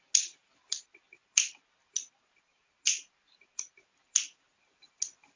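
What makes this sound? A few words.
clicks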